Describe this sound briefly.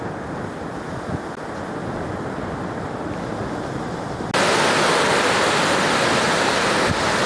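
Sea surf washing onto a sandy beach with wind buffeting the microphone.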